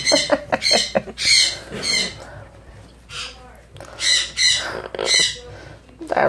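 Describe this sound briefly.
Yellow-naped Amazon parrot giving a string of short, high squawks and chirps, with a few quick clicks among them early on.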